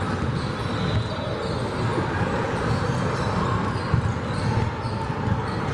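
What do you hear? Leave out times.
Busy gymnasium din: many voices chattering and basketballs bouncing on hardwood courts.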